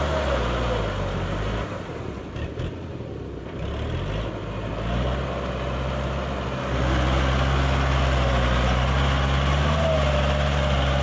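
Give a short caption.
Kubota farm tractor's diesel engine running steadily under load as it pulls a rotary tiller through a flooded rice paddy.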